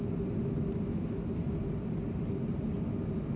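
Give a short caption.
Steady low rumble inside the cabin of a Boeing 737-300 taxiing after landing, from its engines at idle and the rolling of the aircraft.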